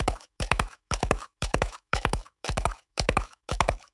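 Horse hoofbeats in a steady galloping rhythm: quick clusters of three or four sharp hoof strikes, about two clusters a second.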